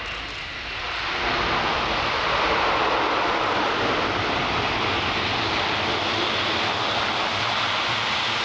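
Airbus A400M Atlas's four TP400 turboprop engines and eight-bladed propellers on landing rollout after touchdown. A steady, loud rushing drone swells about a second in and then holds.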